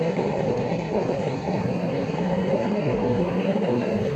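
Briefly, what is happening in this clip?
A few sharp clicks.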